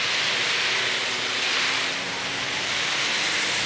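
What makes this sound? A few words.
wind noise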